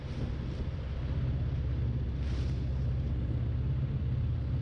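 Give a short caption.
Longtail boat engine running steadily under way, a loud low drone heard from on board, with water rushing along the hull.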